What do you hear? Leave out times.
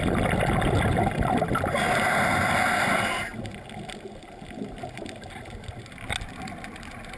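Scuba diver breathing through a regulator, heard underwater.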